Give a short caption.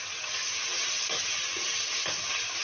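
Onions and ginger-garlic paste sizzling in hot oil in a metal pot, being lightly fried to cook off the paste's raw taste. A metal spoon stirs them, knocking against the pot several times.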